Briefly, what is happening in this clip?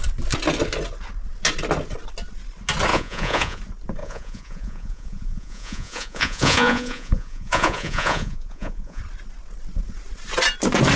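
Footsteps, scuffs and crunching of a person moving over a gravelly rock floor, with small stones knocking. The sounds come in uneven spurts, with a few sharper knocks scattered through.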